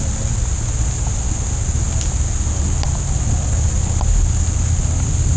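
A steady high-pitched insect chorus. One sharp click about two and a half seconds in, with fainter ticks a second before and a second after.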